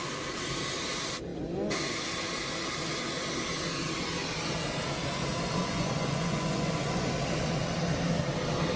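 Steady hiss and low running rumble inside the cab of a steam locomotive under way. The hiss drops out for a moment about a second in.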